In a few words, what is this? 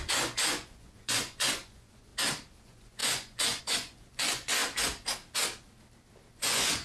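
spray paint can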